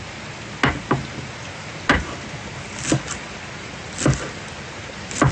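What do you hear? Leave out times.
Large kitchen knife chopping meat and spring onions on a wooden cutting board.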